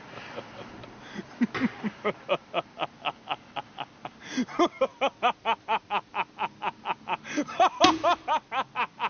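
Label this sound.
voice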